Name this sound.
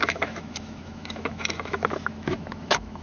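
yogurt container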